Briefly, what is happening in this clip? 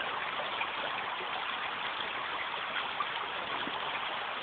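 Floodwater rushing steadily along a flooded street: a faint, even rush of moving water.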